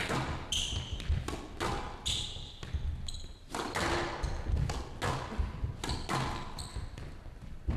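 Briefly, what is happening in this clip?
Squash rally on a glass court.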